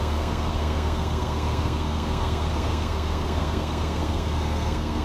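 Cessna 172's piston engine and propeller droning steadily in level cruise, a constant low hum under a wash of air and engine noise.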